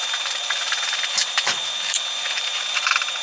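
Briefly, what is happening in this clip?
Irregular light metallic clicks and clinks of hand tools and loose parts against the gears and set-screw collars inside an old Monarch lathe gearbox as it is taken apart.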